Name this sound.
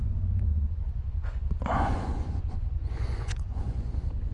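ATV engine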